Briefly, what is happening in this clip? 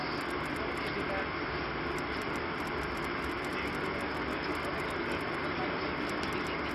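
Steady, loud drone of a ship's machinery: an even rushing noise with a low hum underneath, unbroken throughout.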